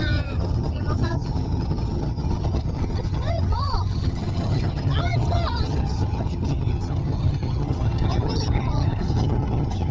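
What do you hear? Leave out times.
Steady low rumble of a moving car, heard from inside the cabin, with children's high-pitched voices rising and falling over it at times.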